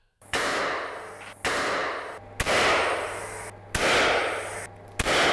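Five loud bangs a second or so apart, each starting sharply and dying away over about a second: the shot of a vacuum-tube atmospheric cannon, its end disc bursting and a ping pong ball punching through a Coke can, heard again and again.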